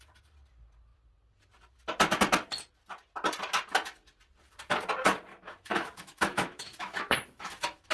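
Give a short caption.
Metalworking hammer striking the sheet steel of a dented classic car fender in quick bursts of blows, several strikes at a time with short pauses between, hammer-and-dolly dent straightening.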